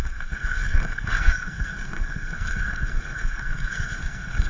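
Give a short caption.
Mountain bike descending a gravel trail at speed: a steady rumble of tyres on loose gravel with wind on the microphone. Frequent sharp knocks and rattles come from the bike as it hits bumps.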